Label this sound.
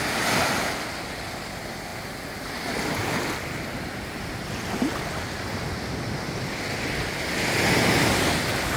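ocean waves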